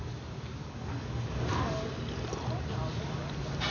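Indistinct voices over a steady low rumbling background, with one short sound from a voice a little under two seconds in and a brief sharp sound near the end.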